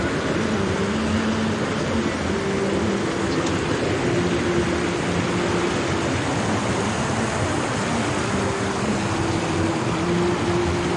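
Shallow mountain stream rushing over rocks: a steady hiss of running water, with faint held tones underneath that shift in pitch every second or so.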